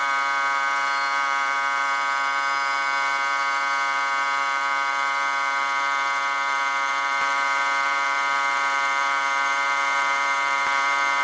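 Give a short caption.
Abrasive blast cabinet in use.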